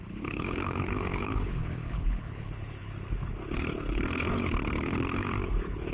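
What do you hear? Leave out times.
Off-road motorcycle engine revving.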